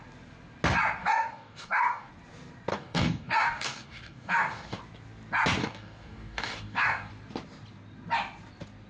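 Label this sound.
dog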